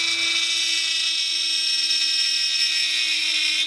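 Dremel 3000 rotary tool running at mid speed with a steady high whine, its bit melting and carving through a plastic model kit part.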